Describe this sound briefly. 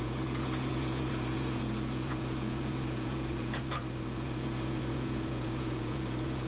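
Kubota LX2610 compact tractor's three-cylinder diesel engine running at a steady speed while the loader and grapple work, with a few faint knocks and clicks from the grapple against the boulders.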